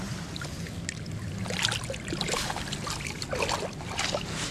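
River water gurgling and splashing against rocks close by, over a steady low rumble of current, with the splashing busier from about halfway in.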